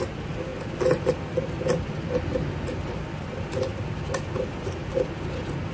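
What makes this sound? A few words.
lock pick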